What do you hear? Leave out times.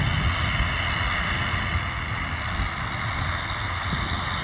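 John Deere 6930 tractor's six-cylinder diesel engine running steadily under load while pulling a Marsk Stig cultivator, with a steady high whine over the low engine drone. It grows slowly louder as the tractor comes closer.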